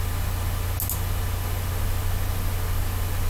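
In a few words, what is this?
computer mouse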